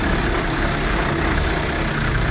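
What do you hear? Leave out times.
4x4 safari vehicle driving on a dirt track.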